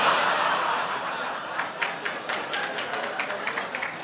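A large audience laughing, loudest at the start and slowly dying away, with a few sharp claps in the second half.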